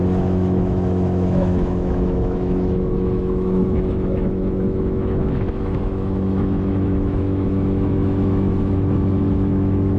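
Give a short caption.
Small outboard motor on a 14-foot skiff running at a steady cruising speed, a continuous engine hum whose pitch shifts slightly a few times as the boat motors across the water.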